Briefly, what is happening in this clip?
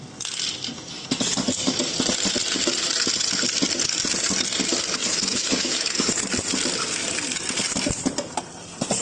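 Automatic screw feeder running: small metal screws rattle and clink continuously as they are fed, over a steady high hiss.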